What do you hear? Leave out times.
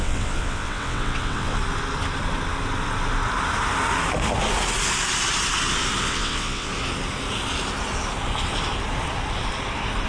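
Road traffic on the bridge: one vehicle passes.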